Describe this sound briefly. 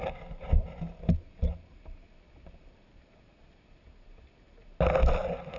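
Muffled knocks, clicks and rushing water noise picked up by an underwater camera housing as the rig is moved about. The noise comes in three irregular bursts.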